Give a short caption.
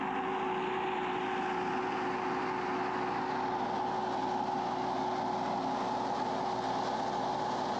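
Tractor engine running while the tractor drives.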